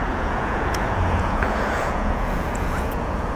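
Motorcycle engine idling steadily at a standstill, with road traffic passing.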